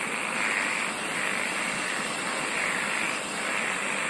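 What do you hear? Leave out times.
Dense, steady chorus of calling insects.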